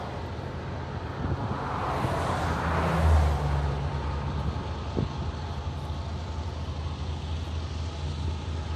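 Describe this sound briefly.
Diesel-electric freight locomotives under power as the train approaches: a steady low engine drone that grows gradually louder, with a few swells of hiss over it.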